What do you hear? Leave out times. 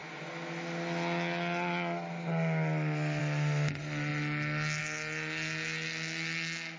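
Four-cylinder club race car passing under power.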